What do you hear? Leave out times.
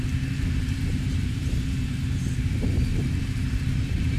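Twin rear-mounted jet engines of an airliner running at low power as it taxis, a steady low rumble with a faint high whine.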